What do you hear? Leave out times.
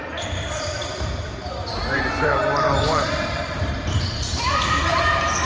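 Basketball bouncing on a hardwood gym floor as it is dribbled and played, with players' voices and calls throughout.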